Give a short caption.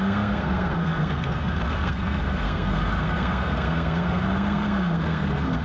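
Onboard sound of a 250-class intermediate outlaw kart engine racing on a dirt oval.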